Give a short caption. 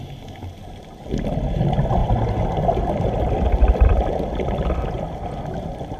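Scuba diver breathing through a regulator underwater.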